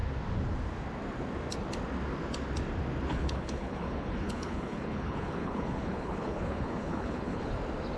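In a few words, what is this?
bicycle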